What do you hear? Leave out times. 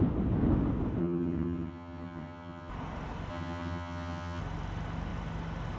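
Car driving through city streets.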